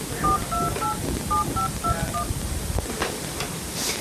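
Smartphone keypad dialing tones: a quick run of about ten short two-tone beeps, faint, as a phone number is keyed in, then a single click about three seconds in.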